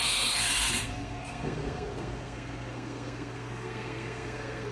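Haas VF-4 vertical machining center running: a loud hissing rush cuts off suddenly about half a second in, leaving a steady low machine hum.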